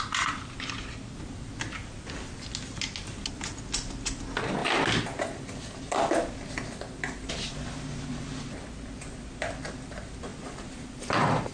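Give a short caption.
Small 3D-printed plastic RC car parts being handled and fitted together by hand.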